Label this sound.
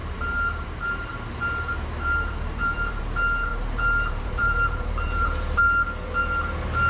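truck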